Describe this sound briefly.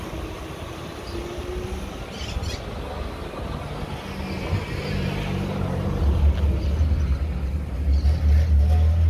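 Street traffic: a motor vehicle's engine passes close by.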